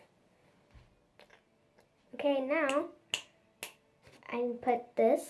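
A young girl singing a few short phrases with a wavering pitch, starting about halfway through, with two sharp clicks between the phrases.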